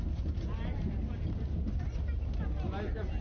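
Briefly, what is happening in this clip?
Steady low rumble of a moving bus, heard from inside the cabin, with indistinct voices over it.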